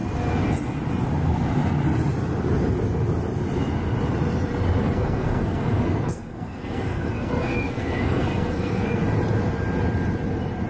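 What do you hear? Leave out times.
Double-stack intermodal container well cars rolling past: steel wheels on rail making a continuous rumble and clatter, with faint high squealing tones at times.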